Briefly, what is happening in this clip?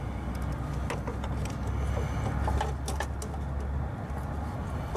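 Scattered light clicks and taps of a screwdriver and plastic trim as screws are fitted into a tail-light assembly from inside the vehicle, over a steady low vehicle rumble.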